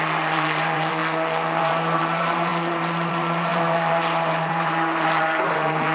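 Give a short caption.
Model jet aircraft's engine running flat out with a loud, steady buzz, its pitch wavering slightly as the model takes off and climbs away. The engine runs only at full throttle until its fuel is spent.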